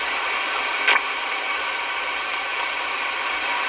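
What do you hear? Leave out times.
Midland Alan 9001 CB radio receiving on the 11-metre band in SSB with no station on frequency: a steady hiss of band noise from its speaker.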